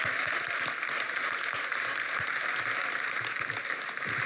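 A crowd applauding, many hands clapping at once, slowly tapering off toward the end.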